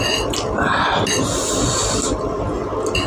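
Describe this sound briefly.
Close-up eating sounds: chewing mouthfuls of fried noodles and breathing, with scattered sharp clicks of a metal fork and spoon against a ceramic plate. A faint steady hum runs underneath.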